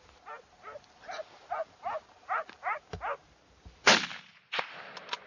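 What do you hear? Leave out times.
Hunting gunshots fired at a running group of wild boar.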